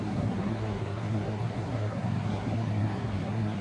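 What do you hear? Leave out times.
Steady hum and rumble of an MTR train standing at the platform with its doors open, a low drone over an even wash of station noise.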